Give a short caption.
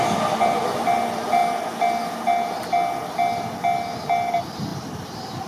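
JR East E235 series electric commuter train passing over a level crossing.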